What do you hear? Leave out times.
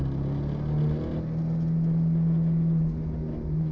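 MGB's four-cylinder engine heard from the open cockpit with wind buffeting the microphone.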